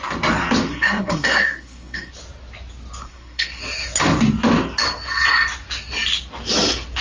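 Metal spoons and chopsticks clinking and scraping against ceramic bowls while two people eat, as scattered light taps. A few louder knocks come about four to five seconds in and again near the end.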